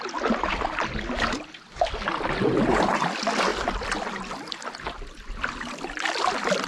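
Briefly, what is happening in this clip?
A canoe being paddled: paddle strokes swishing and splashing in the water.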